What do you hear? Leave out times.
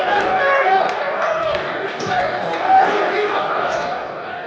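A basketball dribbling and bouncing on a gym's hardwood court, with a steady murmur of crowd voices in the echoing hall and a few sharper thuds.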